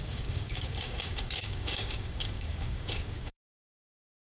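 Light, irregular clicks and ticks of small metal tool parts being handled, thickest over the first two seconds. The sound cuts out completely about three and a half seconds in.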